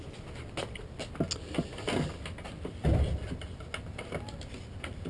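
Flat-pack bed parts knocking and clicking as the slotted legs are handled and pushed into the frame, several light knocks and then one louder thump about two and a half seconds in.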